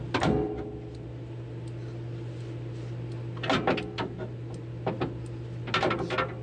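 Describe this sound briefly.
Scattered metal clanks, knocks and rattles as a steel cargo-bed prop rod is bent and worked into its notch on the utility vehicle's frame rail, over a steady low hum.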